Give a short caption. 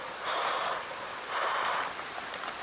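Breaths blown by mouth into the valve of an inflatable sleeping pad.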